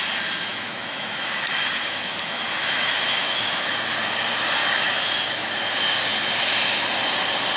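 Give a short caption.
Boeing 747-400 freighter's jet engines on the runway, a steady loud high-pitched whine.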